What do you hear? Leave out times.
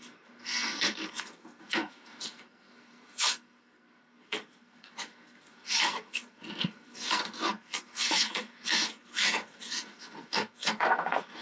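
Half-inch masking tape being pulled off the roll, torn and wrapped around a carbon rod blank to build a tape arbor for the reel seat.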